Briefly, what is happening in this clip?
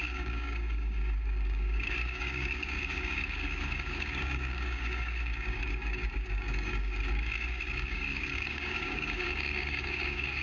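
Half-scale dirt late model racing kart's engine running steadily around a dirt oval, heard from a camera on the car's roof with heavy low rumble.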